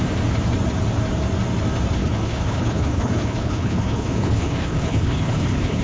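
Steady low rumble and hiss of a workshop's background machinery, with no distinct knocks or clanks.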